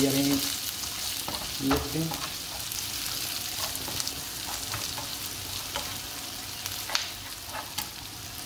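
Sliced onions, curry leaves and green chillies sizzling in hot oil in a nonstick frying pan, stirred with a plastic slotted spatula that scrapes and taps the pan now and then.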